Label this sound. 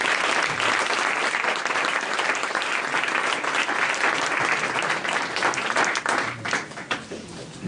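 applause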